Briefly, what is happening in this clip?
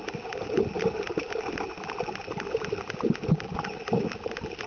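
Underwater sound on a diving camera: a continuous crackle of many small clicks with gurgling water and a faint steady hum.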